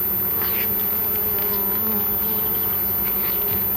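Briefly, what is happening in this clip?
Honeybees buzzing in a steady drone around an opened hive during a frame inspection.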